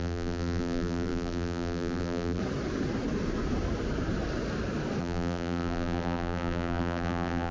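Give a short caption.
Steady rush of running water, a stream or small waterfall.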